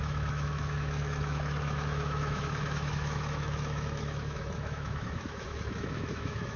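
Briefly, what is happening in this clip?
Diesel engine of a Kubota tracked combine harvester running steadily.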